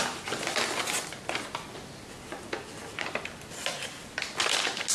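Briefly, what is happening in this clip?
A large sheet of Kami origami paper being folded, creased and flattened by hand.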